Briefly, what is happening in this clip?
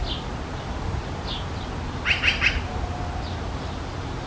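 Magpie chicks calling.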